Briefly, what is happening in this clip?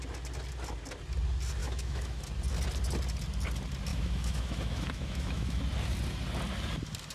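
Mercedes-Benz G 500 4x4²'s 4.0-litre biturbo V8 running as it drives off-road, its pitch rising and falling as it is revved.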